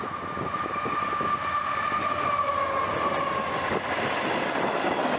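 Canadian Pacific freight locomotive's horn sounding a steady chord as it passes close by, its pitch sagging about three to four seconds in as the engine goes past. After that comes the rushing rumble of tank cars rolling by.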